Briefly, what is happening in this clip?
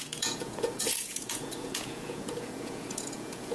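Buttered graham cracker crumbs tipped from a nonstick pot into an aluminium foil pie tin.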